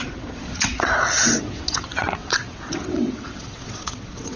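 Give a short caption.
Close-miked chewing and crunching of fried samosas: the crisp pastry crackles in irregular bites and chews.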